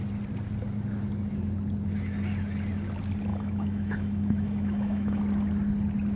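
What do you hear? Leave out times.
A small boat's motor running steadily with a low, even hum, with a couple of light clicks early on.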